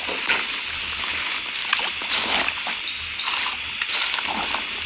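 Rustling of dry twigs and leaves as branches are pushed aside in undergrowth, with one sharp snap about half a second in. A steady high-pitched chirr of night insects runs underneath.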